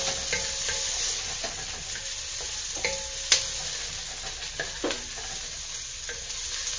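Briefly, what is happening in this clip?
Diced tofu and red onion sizzling as they brown in a pot, stirred with a wooden spoon that scrapes and clicks against the pot.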